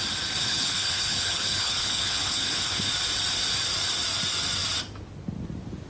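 Small electric motors and plastic gear trains of a LEGO Technic bucket wheel excavator running with a steady high whir as the bucket wheel turns; it cuts off suddenly about four and a half seconds in.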